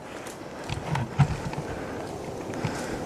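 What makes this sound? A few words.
gunshot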